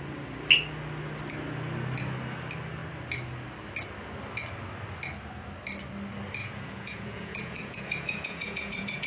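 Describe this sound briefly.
Lovebird calling.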